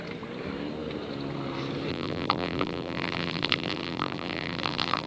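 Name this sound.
water splashing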